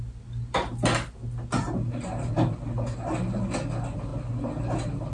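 A few light clicks and taps at a computerized sewing machine as the stitch is selected on its touchscreen and the fabric is set under the needle, over a low steady hum.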